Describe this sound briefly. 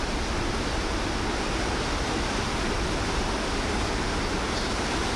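Steady, loud rush of wind and churning sea water from the deck of the ferry Blue Star Patmos under way, with a low rumble of wind on the microphone.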